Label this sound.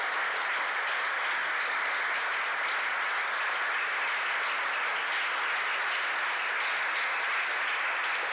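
applause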